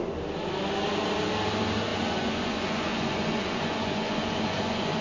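SMW machine-room-less traction elevator car travelling down: a steady motor hum with several tones under a rushing ride noise that builds over the first second.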